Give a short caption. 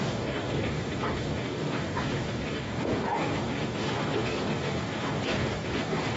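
Antique French Vincenti 8-day cartel wall clock ticking faintly and steadily.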